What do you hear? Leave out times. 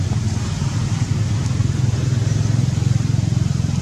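A motor vehicle's engine running steadily, a continuous low rumble with a fast even pulse.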